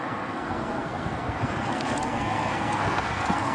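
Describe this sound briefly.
Mk2 Ford Focus RS with an aftermarket Mountune exhaust, its turbocharged five-cylinder engine driving by on the road.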